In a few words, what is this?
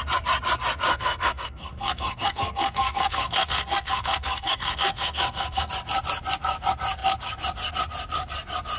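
hand saw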